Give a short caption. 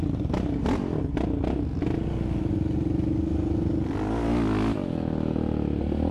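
Yamaha Raptor 700 ATV single-cylinder engines running on a dirt trail, the throttle opening and closing so the engine note rises in surges several times, with rattling from the quad over rough ground.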